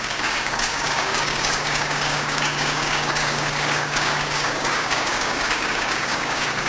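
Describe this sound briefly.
Audience applauding: a roomful of people clapping steadily.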